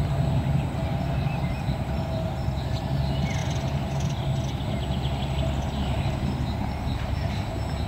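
Birds chirping now and then, with short rising calls and a quick rattling series about three and a half seconds in, over a steady low rumble.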